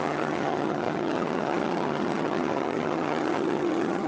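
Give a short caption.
A pack of short-track race trucks running hard around an oval, their engines loud and continuous, with engine notes falling in pitch again and again as trucks go by.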